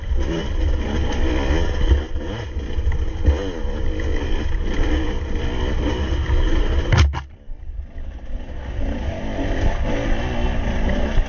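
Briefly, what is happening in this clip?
Enduro dirt bike engine revving up and down while riding a rough forest trail, with clatter from the bike over the bumps.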